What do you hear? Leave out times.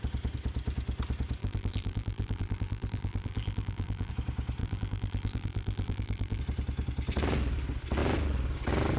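Yamaha motorcycle's single-cylinder four-stroke engine, just rebuilt with an HHM head and block, running on its first test start. It idles loudly and is blipped on the throttle several times.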